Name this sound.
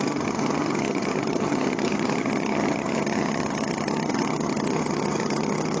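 model airplane engine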